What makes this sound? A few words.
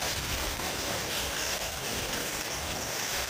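sparkler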